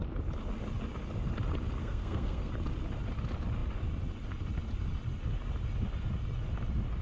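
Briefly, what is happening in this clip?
Wind rushing over the microphone of a mountain bike riding along a dirt and rock singletrack, with small clicks and rattles from the bike and trail.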